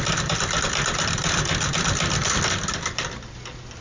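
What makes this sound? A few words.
wire connectors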